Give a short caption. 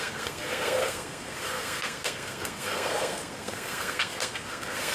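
A strip of printer paper being folded and creased by hand on a tabletop.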